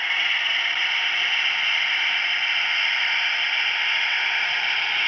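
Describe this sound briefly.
DCC sound-equipped model diesel locomotive, its small onboard speaker playing a running diesel engine under way, mixed with the hiss and clatter of the model coaches rolling over the track.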